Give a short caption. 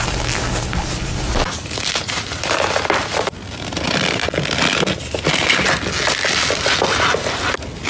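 Hands squeezing and crushing cornstarch and cornstarch-packed gym chalk blocks: irregular crunching and crumbling of packed powder, with short bursts coming one after another.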